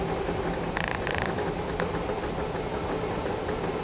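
A 3D printer runs faintly with a low steady hum. About a second in come two short buzzes close together, the loudest sound here.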